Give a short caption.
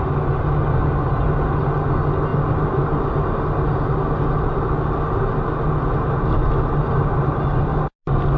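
Vehicle sound from dashcam footage.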